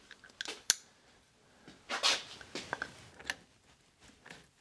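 Light clicks and taps as the aluminium housing parts of a Toro eFlex groomer gearbox are handled and fitted together by hand, the sharpest click about a second in. A short rustle comes about two seconds in.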